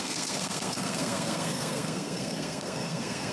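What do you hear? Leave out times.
Steady outdoor background rumble and hiss.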